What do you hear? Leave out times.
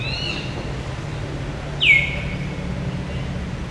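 High-pitched animal calls: two faint rising chirps.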